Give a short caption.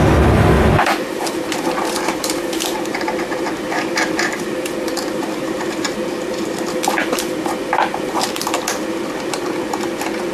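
Dell R710 server's cooling fans running steadily, with a couple of sharp clicks as the failed drive's hot-swap tray is released and pulled from its bay.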